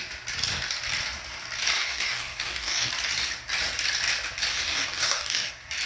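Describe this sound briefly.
Motorised chain elevator of a plastic Marble Genius marble run, running with a continuous mechanical rattle, mixed with marbles rolling and clicking along the plastic track.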